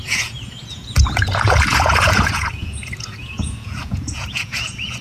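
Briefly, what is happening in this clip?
Shallow creek water sloshing and splashing in several separate swishes as a hand works a wooden hatchet handle under the surface, with birds chirping faintly between them.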